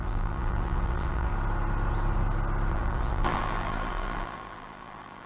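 Narrowboat's inboard diesel engine running steadily at slow cruising revs. About four and a half seconds in, the engine sound drops to a much quieter, duller hum.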